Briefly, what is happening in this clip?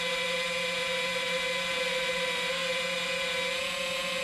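High-pitched whine of an FPV quadcopter's brushless motors (T-Motor Velox 2207 2550KV) spinning its propellers at fairly steady throttle, the pitch drifting slightly up and down.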